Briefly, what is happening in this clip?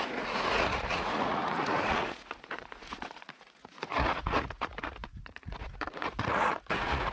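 Skis scraping across hard, icy snow on a steep descent, the noise coming in long runs broken by short pauses as the skier turns.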